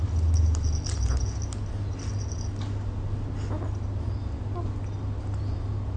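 Light rustling and soft clicks of a plush baby toy with a plastic teether ring being grasped and mouthed by an infant, over a steady low hum.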